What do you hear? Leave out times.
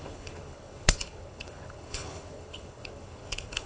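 About eight faint, scattered clicks and light knocks of small metal M1014 shotgun parts being handled, as the gas plugs are tightened with the bolt handle.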